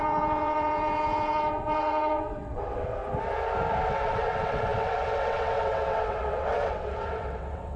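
A train's locomotive sounding its warning: a bright steady note about two seconds long and a short second blast, then a lower, fuller chord with a rushing hiss for about four seconds that fades away, over the low rumble of the moving train.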